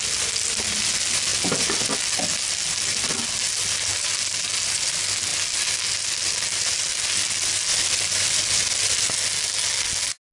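Corn-flour-coated fish pieces shallow-frying in a little oil in a flat pan, making a steady sizzle with fine crackling.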